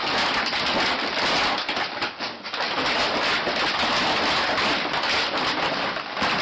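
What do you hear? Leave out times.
A heap of empty plastic drink bottles crackling and crunching without pause as two dogs wrestle and scramble on top of it.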